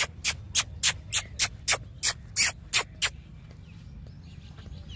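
A quick run of about a dozen short hissing 'ch-ch' clicks from a person's mouth, three to four a second, of the kind made to call a dog over; they stop about three seconds in, leaving faint outdoor background.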